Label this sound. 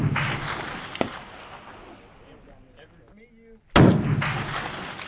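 rifle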